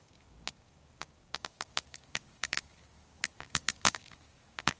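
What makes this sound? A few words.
firework fountain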